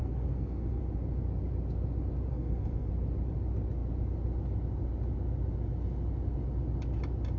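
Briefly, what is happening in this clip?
A car's engine running as the car creeps along slowly, a steady low rumble heard from inside the cabin.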